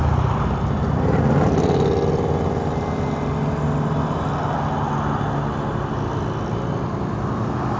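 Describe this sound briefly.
Column of motorcycles and trikes riding past, their engines running steadily over road noise.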